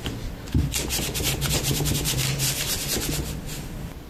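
A clothes iron slid back and forth over layers of newspaper, a faint repeated scraping rub of the soleplate on paper, with one light knock about three-quarters of a second in. The iron is pressing wax out of a batik sample into the newspaper.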